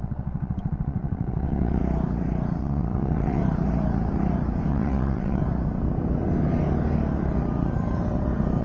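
Motorcycle running at highway speed: a steady engine rumble under heavy wind rush on the bike-mounted microphone.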